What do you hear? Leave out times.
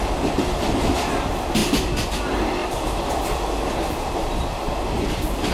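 ICF passenger coach running along the track, its wheels giving a steady rumble and clatter.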